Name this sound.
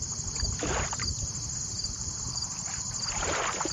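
waves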